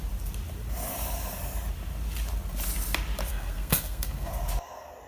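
Pencil scratching across paper in a few strokes along a plastic ruler, with a couple of light clicks, over a steady low hum that cuts off suddenly near the end.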